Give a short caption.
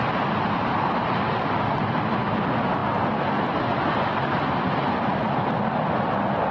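RS-25 liquid-hydrogen/liquid-oxygen rocket engine in a hot-fire test, running at steady thrust: a loud, even, rushing noise that holds level without a break.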